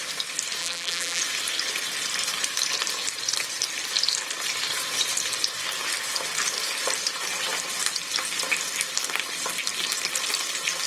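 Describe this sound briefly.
Yamagata beef steak and cuts sizzling in an electric grill pan: a steady frying hiss full of small crackles.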